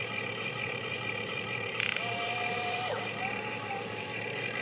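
Huina remote-controlled excavator running, its motors and gears giving a steady whine as the upper body swings round. A short hissing burst comes about two seconds in and another at the end.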